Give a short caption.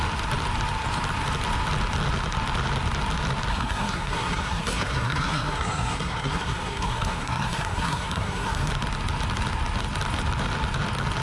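Wind rushing over an action camera's microphone on a racing bicycle at speed, with road and tyre rumble underneath and a few scattered clicks.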